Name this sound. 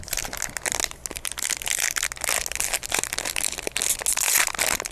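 foil wrapper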